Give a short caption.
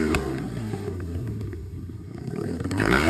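TVS Apache RTR 160 4V's single-cylinder engine revved through an aftermarket carbon-finish muffler. The pitch climbs and drops in several blips, with scattered sharp crackles from the exhaust.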